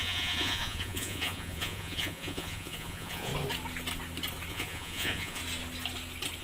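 A Large White sow eating from a plastic bucket: irregular soft clicks and smacks of chewing, over a steady low hum.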